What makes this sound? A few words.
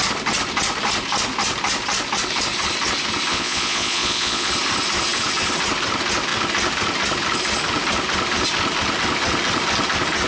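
engine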